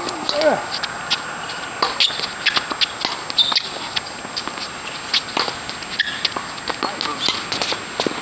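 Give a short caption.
Tennis being played on an outdoor hard court: the sharp pops of racket strings striking the ball and the ball bouncing on the court, irregular and at times several in quick succession, with scuffing footsteps of the players.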